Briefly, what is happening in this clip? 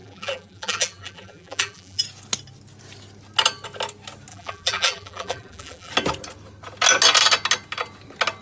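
Steel spanners clicking and clinking on the nuts and bolts of a 125 cc ATV's rear axle mount as the last mounting bolt is loosened: irregular sharp metal clicks.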